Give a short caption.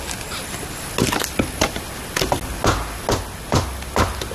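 Firewood being split from dry scrap boards with a hand blade.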